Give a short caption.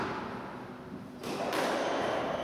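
Squash rally: the ball cracking off rackets and thudding against the court walls in a quick, irregular series, with rubber-soled shoes squeaking on the wooden floor.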